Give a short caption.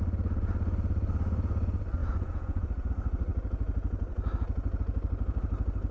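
Suzuki DR650's single-cylinder four-stroke engine running as the motorcycle is ridden slowly, with wind noise on the microphone.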